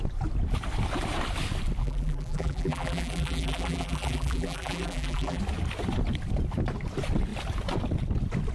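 Wind buffeting the microphone over choppy river water, with splashing as a hooked fish thrashes at the surface beside the boat around the middle.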